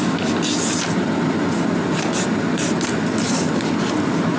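A sheet of origami paper being handled and folded in half, with short, irregular paper rustles and crinkles over a steady low hiss.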